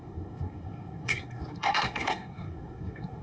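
A few short, faint clicks and taps from eating with a fork and chewing: one about a second in, then a quick cluster of several about one and a half seconds in.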